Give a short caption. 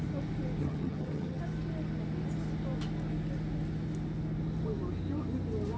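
Class 150 Sprinter diesel multiple unit heard from inside the carriage as it pulls away under power.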